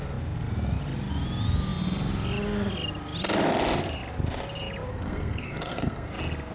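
Radio-controlled model airplane crashing: a rising motor whine, then a loud crash a little over two and a half seconds in as it hits the ground, followed by a few sharp knocks.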